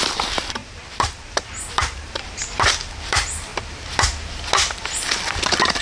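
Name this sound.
wood chopping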